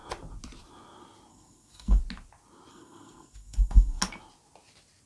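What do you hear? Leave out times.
Carving knife cutting fresh green willow: faint, scattered slicing strokes and small clicks of the blade.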